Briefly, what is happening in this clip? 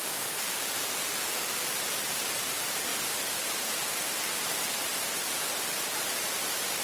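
Steady rushing of a mountain torrent and waterfalls pouring through a narrow rock gorge.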